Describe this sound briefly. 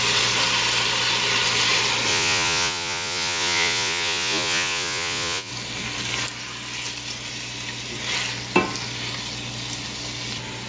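Garlic, onion and ginger sizzling in oil in a stainless steel stockpot, with a silicone spatula stirring and now and then clicking against the pot.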